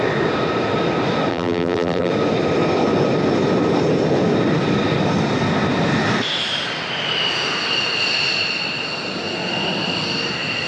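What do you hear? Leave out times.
Fighter jets taxiing past: the steady whine of their turbofan engines at low power over a rumble that swells as one passes close.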